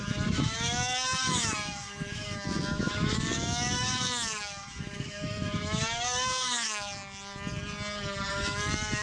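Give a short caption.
Small two-stroke model engine of a control line combat plane running flat out in flight.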